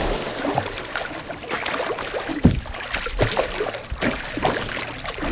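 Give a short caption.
Pool water sloshing and splashing as a plastic sea kayak is capsized and rolled, with a wooden Greenland paddle sweeping across the surface. There are several sharp splashes.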